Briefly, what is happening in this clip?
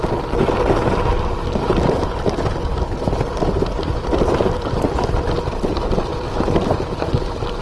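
Wind rumble and gravel road noise on a camera riding with a bicycle over a rough gravel track, with the bike rattling continuously over stones and a faint steady hum underneath.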